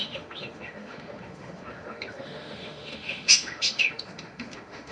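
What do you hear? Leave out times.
Two pet budgerigars chirping: scattered short chirps, with a few sharper, louder calls.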